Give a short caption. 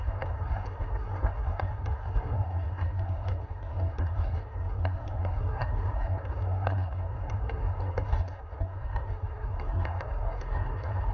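Riding noise picked up by a handlebar-mounted GoPro Hero 4 on a moving bicycle: heavy, steady wind rumble on the microphone with tyre noise on a concrete path, and scattered short clicks and rattles as the bike goes over bumps and joints.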